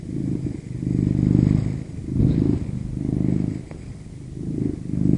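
Domestic cat purring right at the microphone, the purr swelling and fading with each breath about once a second.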